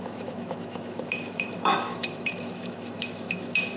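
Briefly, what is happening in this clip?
Chopsticks clinking and scraping against the inside of a glass jar while sugar is mixed into shredded daikon and carrot for pickles. Many light ticks leave the glass briefly ringing.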